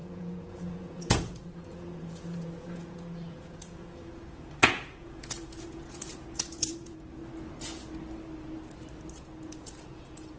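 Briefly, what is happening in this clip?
Slightly blunt kitchen knife cutting a raw garlic clove on a wooden chopping board.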